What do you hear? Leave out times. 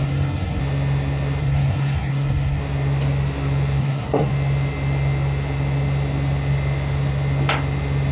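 Steady low machine hum, like a fan or small electric motor running, with a few light clicks or taps scattered through it.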